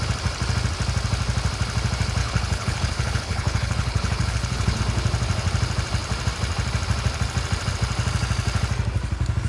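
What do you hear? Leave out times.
Warmed-up single-cylinder 150cc-class motorcycle engine idling steadily and smoothly.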